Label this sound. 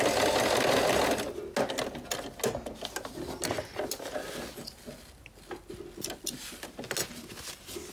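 sewing machine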